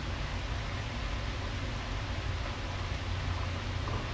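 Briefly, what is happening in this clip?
Shrimp sizzling in a frying pan: a steady hiss.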